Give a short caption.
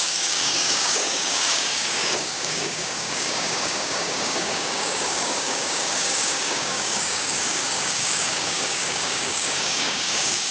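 Pressure-washer water jet spraying onto a car's wheels and tyres, rinsing off foamed wheel cleaner.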